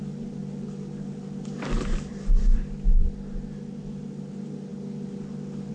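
Steady low hum, with a short scuffle of rubbing and three dull thumps about one and a half to three seconds in: a hand and arm working a pencil drawing on the tabletop that the camera rests on.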